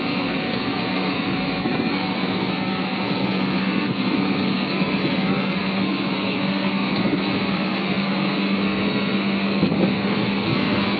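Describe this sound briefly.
Bus driving at speed, heard from inside the cabin: a steady mix of engine and road noise.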